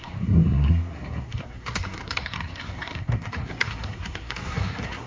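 Typing on a computer keyboard: a run of quick key clicks through the second half, with a brief low thump about half a second in.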